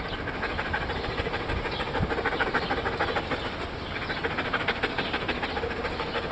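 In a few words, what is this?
dog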